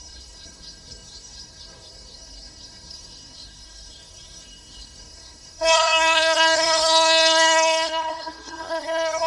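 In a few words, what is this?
train horn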